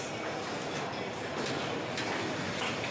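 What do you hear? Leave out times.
Car-factory assembly-line din: a steady noisy rumble with scattered clanks and knocks.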